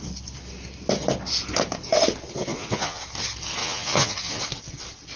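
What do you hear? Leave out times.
Hands handling plastic containers over a plastic basin of flour: a plastic lid scooping flour and a fine white powder poured from a plastic jar into it, with a soft rustling hiss and several sharp plastic clicks and knocks.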